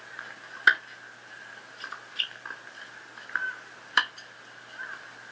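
Tennis racket strokes in a doubles rally: two sharp pops of racket on ball, about half a second in and about three seconds later, with a few faint shorter sounds between them.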